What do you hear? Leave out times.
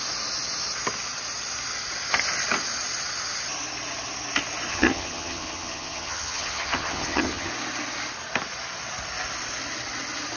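A steady hiss of a pressurised water jet spraying along plastic rain-gutter chutes, with scattered short knocks of wooden balls striking the plastic.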